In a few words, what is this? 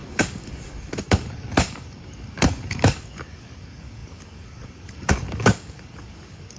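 knocks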